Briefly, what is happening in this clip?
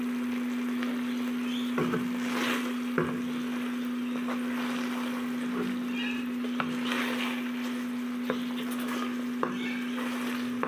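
Chicken adobo sizzling in a nonstick wok while a wooden spoon stirs it, knocking and scraping against the pan at irregular moments. A steady low hum runs underneath throughout.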